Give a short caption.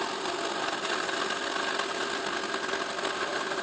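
CNC milling machine cutting a plastic sheet: a steady motor hum with a constant hiss from the stepper motors driving the axes.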